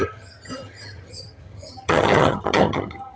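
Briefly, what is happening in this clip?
Metal cookware being handled, a kadai and steel pots clattering and scraping.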